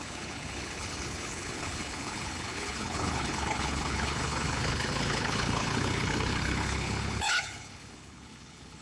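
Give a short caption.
Diesel lorry engines running as loaded trucks creep past.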